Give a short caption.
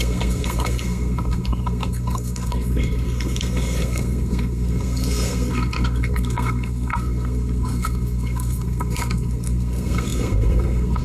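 A cat eating dry kibble, with small faint crunches scattered throughout and a few sharper crunches, over a steady low hum.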